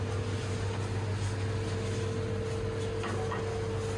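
Steady electrical hum of a shop's running fans and cooling appliances, with a constant tone held above it. Two short clicks come a little after three seconds in.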